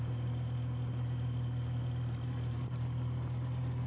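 Motor rickshaw's engine running steadily on the move: a constant low drone with road noise.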